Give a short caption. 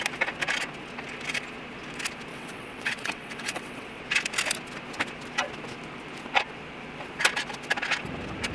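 Metal parts and hand tools clinking and clattering irregularly as they are handled during assembly, over a steady background hum.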